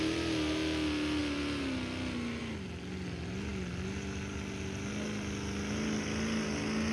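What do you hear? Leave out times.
Farm pulling tractor's engine running hard at full throttle while dragging a weight-transfer sled. Its pitch dips early, holds steady for most of the pull.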